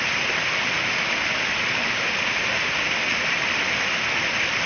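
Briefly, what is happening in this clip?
Small waterfall pouring into a koi pond.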